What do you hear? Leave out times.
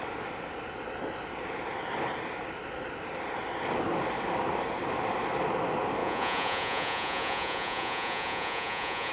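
Oxy-acetylene cutting torch burning steadily with a rushing hiss.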